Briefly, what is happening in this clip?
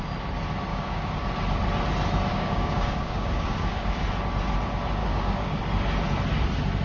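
MAN NL313 city bus running under way, with a steady low diesel rumble.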